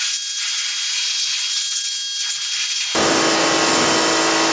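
Pressure washer spraying water, a steady hiss. About three seconds in it changes suddenly to a louder, steadier spray with a low hum.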